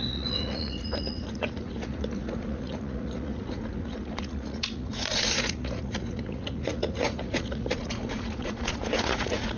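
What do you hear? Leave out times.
Close-miked eating of puri (deep-fried bread) dipped in curry.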